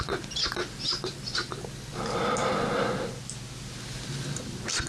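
Whispered 'sk sk' mouth sounds and short mouth clicks made right at a binaural microphone: a quick run in the first two seconds, a soft breathy whisper lasting about a second, a pause, then another burst near the end.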